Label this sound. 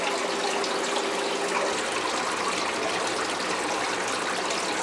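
trickling water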